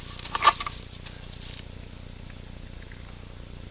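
Steady low hum with one short, sharp knock about two-thirds of a second in, as a sewer inspection camera on its push rod is pulled back out of the drain pipe.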